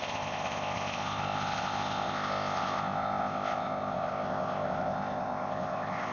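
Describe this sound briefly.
Airboat engine and large caged propeller, fitted with a new 70 x 36 prop, running at low speed.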